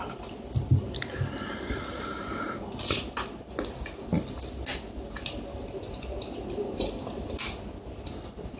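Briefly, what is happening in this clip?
Scattered sharp plastic clicks and snaps from a mobile phone being taken apart by hand: its plastic frame and circuit board are pried and eased apart, with taps of a small screwdriver.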